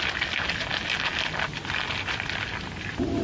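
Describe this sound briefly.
Wood campfire crackling with irregular sharp pops and ticks.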